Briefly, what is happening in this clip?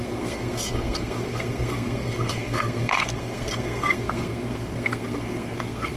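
Soft taps and scrapes of a plastic scoop and fingers gathering grated cauliflower off a plate, over a low steady hum.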